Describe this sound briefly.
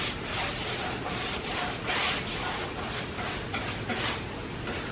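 A brush being worked along rough pallet-wood boards to lay on a clear coat: soft, repeated rubbing strokes, with a few sharper knocks now and then.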